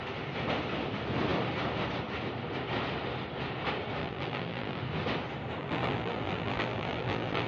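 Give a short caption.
Pakistan Express passenger train heard from on board as it runs across a steel truss bridge: a loud, steady rushing noise with the wheels clicking and clattering over the rails.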